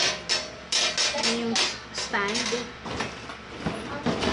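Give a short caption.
Metal wire dish-rack parts clinking and rattling against each other as they are handled and lifted out of a cardboard box.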